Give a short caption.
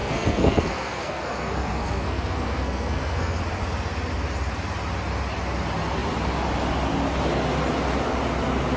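Nihon Chorikiki MX40 high-speed mixer running empty. After a couple of knocks.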